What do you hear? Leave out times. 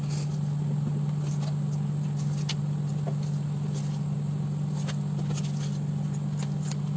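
Sheets of white paper being folded and pressed flat on a table: faint rustles and light taps scattered through, over a steady low hum.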